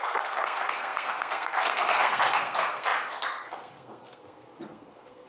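Audience applause: a round of hand clapping from a seated crowd that dies away about three seconds in, leaving quiet room tone.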